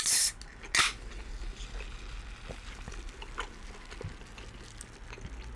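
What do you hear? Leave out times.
Close-up eating sounds: scattered fork and cutlery clicks and plastic sauce-cup handling.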